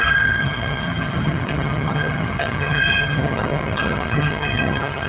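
Metal chain and a steel ring being handled, clanking and clinking together. Two loud ringing clanks, one right at the start and one about three seconds in, with lighter clinks between.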